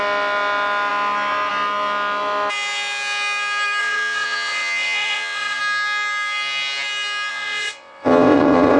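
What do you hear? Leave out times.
Woodworking jointer and benchtop thickness planer running in a string of short clips.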